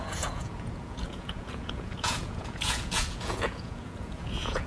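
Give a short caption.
A person eating close to the microphone: bites and chewing.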